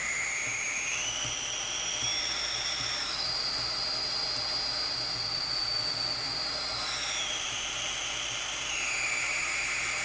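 High-pitched squeal from the right channel of a Peachtree Audio Grand Integrated X1's Class D amplifier, heard through the speaker: several tones glide in pitch, one climbing and another falling until they meet midway, then drawing apart again, before the squeal fades out near the end. It changes as a hot air gun warms the amplifier board's bulged filter capacitors, which the repairer suspects as the cause, with the gun's hiss underneath.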